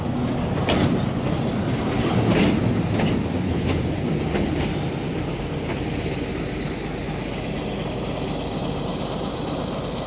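Diesel shunting locomotive passing close at low speed: a steady engine rumble, with the wheels clacking irregularly over rail joints during the first half.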